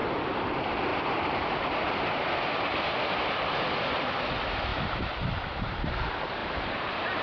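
Small waves breaking and washing up a sandy beach, heard as a steady rush of surf, with a few low bumps of wind on the microphone around the middle.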